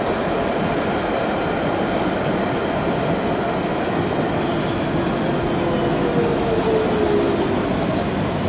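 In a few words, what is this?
subway train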